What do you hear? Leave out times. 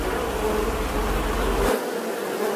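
Many honeybees buzzing together in a steady, dense hum.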